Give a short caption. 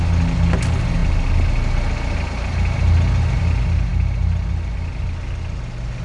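Minivan engine running as the van drives along a rough forest track, a steady low rumble under a wide noise of tyres and movement.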